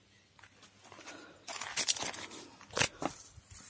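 Irregular rustling and scraping, with sharp clicks about two and three seconds in, as a hand-held camera is moved over a dishwasher.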